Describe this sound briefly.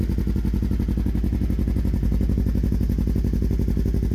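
Turbocharged 2021 Kawasaki KRX 1000 side-by-side with a Force Turbos USA exhaust, cold-started: a few clicks.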